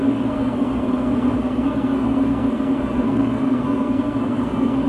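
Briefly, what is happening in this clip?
Lampworking glass torch burning steadily: a constant, even roar with a steady low hum under it.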